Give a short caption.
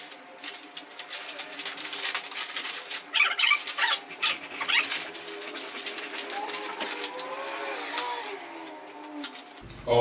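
Stiff paper movie posters rustling and crackling in quick bursts as they are handled and flipped through, over a faint steady hum.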